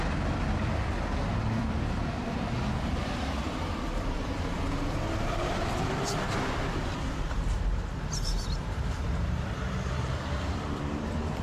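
Road traffic noise: a steady low rumble of vehicle engines.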